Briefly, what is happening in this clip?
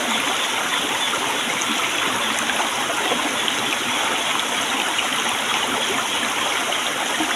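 Shallow rocky stream running over stones.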